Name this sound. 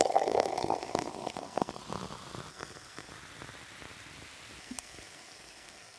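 liquid pouring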